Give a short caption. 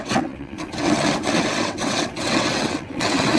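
A turning tool cutting into an areca palm root blank spinning on a wood lathe: a loud scraping, rasping noise with many brief breaks as the cut comes and goes.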